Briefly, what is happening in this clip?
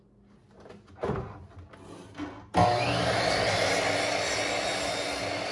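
A few knocks and clicks as a board is set against the fence.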